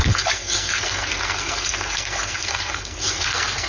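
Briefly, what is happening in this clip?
Tap water pouring steadily and splashing over vegetables on a tiled worktop.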